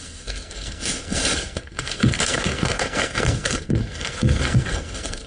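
Food packaging crinkling as it is handled and unwrapped: a quick run of irregular crackles with a few dull knocks among them.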